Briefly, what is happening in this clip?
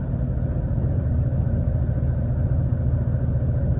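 Steady low hum of an idling car engine.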